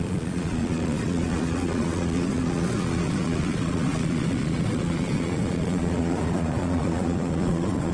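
Steady low background rumble with a faint hiss, unbroken and without any distinct event.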